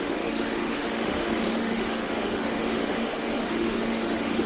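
A small canal boat's motor running at a steady cruise, a constant low hum over an even hiss.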